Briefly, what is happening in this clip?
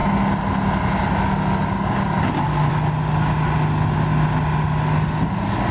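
Engine of a vintage Bucyrus-Erie 30-B pull shovel running steadily while the machine digs and dumps.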